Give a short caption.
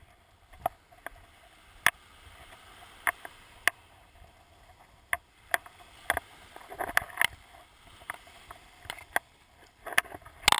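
Plastic sit-on-top kayak being launched through small breaking waves.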